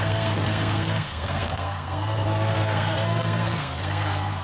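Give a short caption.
Backpack brush cutter's petrol engine running at high speed as it cuts grass.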